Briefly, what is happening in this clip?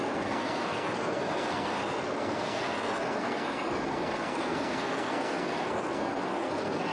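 CSX freight train's cars rolling past close by: a steady, loud rumble of wheels on rail with a regular clickety-clack as the wheels cross the rail joints.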